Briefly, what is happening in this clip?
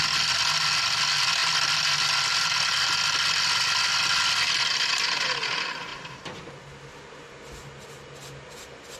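Benchtop milling machine running steadily with a whine.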